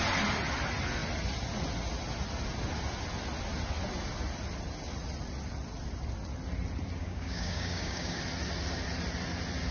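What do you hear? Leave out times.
Touchless automatic car wash gantry's high-pressure nozzles spraying water over a car.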